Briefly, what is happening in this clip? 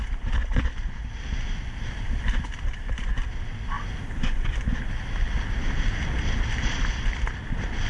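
Mountain bike descending rocky singletrack: a steady low wind rumble on the microphone with constant rattling as the tyres run over loose stones and the bike shakes.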